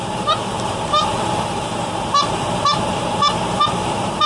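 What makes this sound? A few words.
monkey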